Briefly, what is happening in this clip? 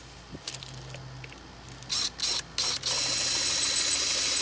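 Cordless brushless drill drilling out the rivets of a seat belt mounting bracket.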